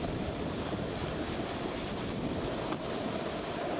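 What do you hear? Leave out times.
Steady rushing noise of wind over the microphone and snowboards sliding on packed snow while riding downhill.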